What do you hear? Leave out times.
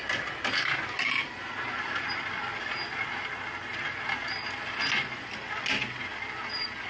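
Marbles rolling along plastic marble-run rail track.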